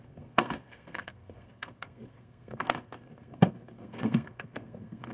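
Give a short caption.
Cardboard shipping box being unpacked by hand: sticker and cardboard rustling, a dense stretch of scraping and rustling as the hardshell guitar case is slid out of the box, and many small knocks and clicks as the case is handled.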